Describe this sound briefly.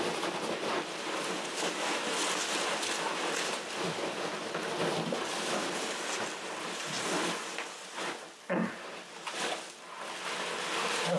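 Polystyrene packing peanuts rustling and squeaking continuously as someone rummages through a box full of them, with a few short muffled grunts.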